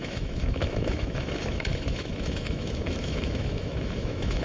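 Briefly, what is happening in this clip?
Mountain bike descending a dirt singletrack, heard from a camera riding along: a steady low rumble of tyres and rattling bike.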